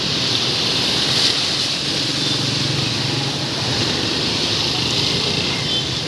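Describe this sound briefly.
Road traffic driving through a flooded street: engines of cars, motorcycles and auto-rickshaws running, with tyres swishing and splashing through standing water.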